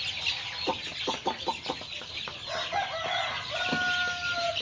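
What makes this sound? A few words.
chickens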